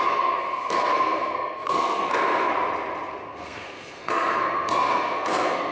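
Pickleball paddles striking the plastic ball in a fast rally, about eight sharp pops at uneven spacing with a pause in the middle, each ringing out in the echo of a large hall.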